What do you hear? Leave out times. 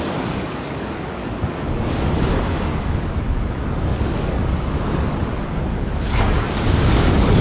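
Atlantic surf breaking and washing up a sandy beach.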